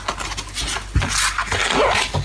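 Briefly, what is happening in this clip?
Paper rustling from a CD album's printed booklet and paper inserts being handled, in irregular crinkles with small taps and clicks.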